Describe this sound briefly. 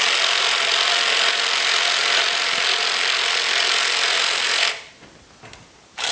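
Cordless power ratchet with a 1/4-inch hex socket running in a steady whir as it backs out the front fender bolts.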